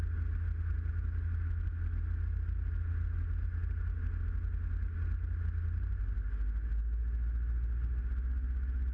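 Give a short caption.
Diamond DA20 light aircraft's piston engine and propeller droning steadily, heard inside the cockpit on final approach.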